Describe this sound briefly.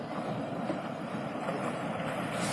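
Ocean surf breaking and washing up a sandy beach.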